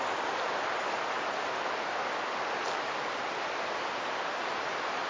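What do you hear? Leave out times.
Steady, even outdoor rushing noise.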